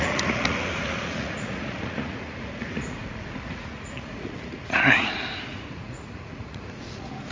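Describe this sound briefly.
A car passing on the road alongside.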